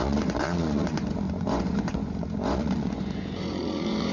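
Suzuki RM-Z250's four-stroke single-cylinder engine being revved in several short blips, the pitch rising and falling each time, then running more steadily near the end.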